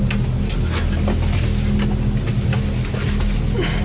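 Scattered light clicks and taps, about a dozen at uneven intervals, over a steady low hum.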